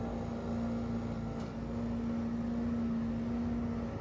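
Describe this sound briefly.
Trailer-mounted leaf vacuum running steadily, its engine and fan making a loud, even drone as it sucks leaves up through its large hose, with a backpack leaf blower running alongside.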